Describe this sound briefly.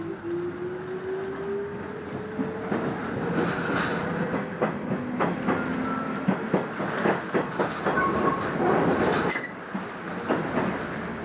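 Electric train heard from inside a passenger car as it pulls away and accelerates.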